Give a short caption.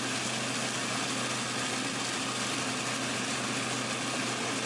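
A few short clatters as the food processor's lid and pusher are fitted.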